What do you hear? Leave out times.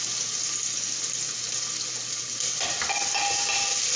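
Sliced shallots sizzling steadily as they fry in hot ghee in a pressure cooker.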